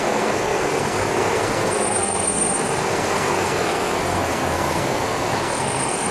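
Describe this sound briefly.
A large farm tractor's diesel engine passes close by.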